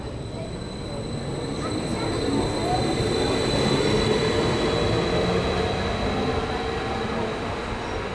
Zugeinfahrt des Zuges nach Laufen Delémont